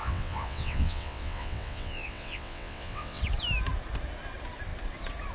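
Several birds chirping and calling, with short whistled notes, several sliding downward, scattered through, over a steady low rumble.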